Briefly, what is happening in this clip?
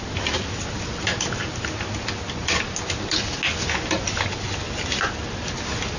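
Irregular light clicks and taps of plastic parts and wires being handled as the power switch and its wiring are pushed back into a Bosch 1617 router's motor housing.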